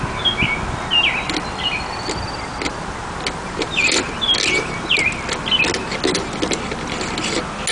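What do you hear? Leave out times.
Light metal clicks and taps from handling and fitting the steel parts of a RUIXIN PRO knife sharpener's clamp and guide rod.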